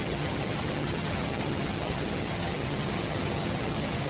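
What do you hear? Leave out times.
A fast mountain river rushing over boulders in white-water rapids, a steady, dense rush of water.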